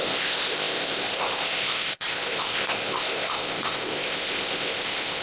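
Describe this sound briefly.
Stir-fried noodles and vegetables sizzling on a hot iron griddle, with repeated scraping and clicking of metal spatulas against the plate as the food is tossed and chopped.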